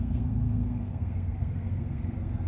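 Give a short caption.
A motor vehicle's engine running steadily.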